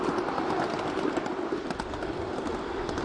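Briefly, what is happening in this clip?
Ride-on 7½-inch-gauge miniature train rolling along the track: a steady rumble of wheels on rail with many small, irregular clicks.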